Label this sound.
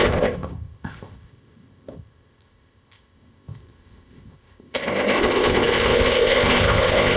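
sewing machine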